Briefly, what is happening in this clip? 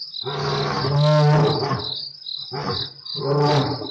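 Male lions roaring in a full bout: a few long, deep roars first.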